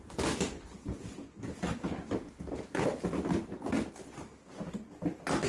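Cardboard package being pulled and torn open by hand: a few short, loud rustling, scraping strokes with quieter handling noise between them.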